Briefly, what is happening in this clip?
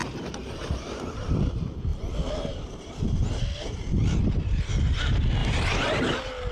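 Traxxas Sledge brushless electric RC monster truck on a 6S battery being driven in bursts, its motor whine rising and falling with the throttle.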